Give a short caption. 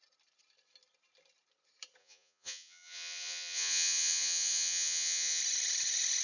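A hole saw in a drill press cuts through a stainless steel exhaust manifold tube: a steady, high grinding hiss over the press's motor hum.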